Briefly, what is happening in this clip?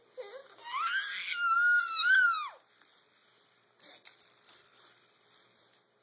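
A toddler's voice: short whiny vocal sounds.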